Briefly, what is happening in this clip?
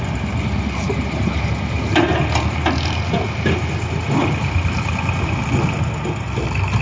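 Sonalika tractor's diesel engine running steadily while its hydraulic tipping trailer dumps soil and the rig pulls away. A few sharp clanks cut through.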